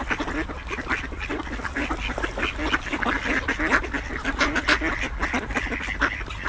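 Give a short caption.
Ducks quacking continuously, many calls overlapping in a steady, busy chorus.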